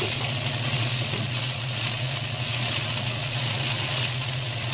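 Chicken pieces sizzling in a nonstick frying pan while a slotted spatula stirs and scrapes them around the pan.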